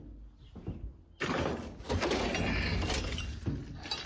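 Demolition debris of broken drywall and wood crashing and clattering into a plywood-walled bin. It starts suddenly about one and a half seconds in as a loud crash with several sharp impacts, then dies down into scattered clatter.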